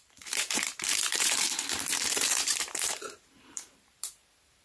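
Clear plastic bag crinkling as it is handled and turned over, a run of crackles lasting about three seconds, followed by a couple of faint clicks.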